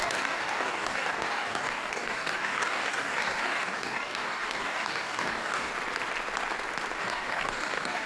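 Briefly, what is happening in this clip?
Large audience applauding steadily.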